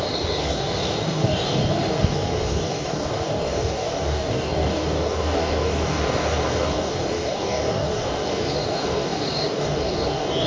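A train running on the track: a steady, even rumble with faint high-pitched tones near the start and again near the end.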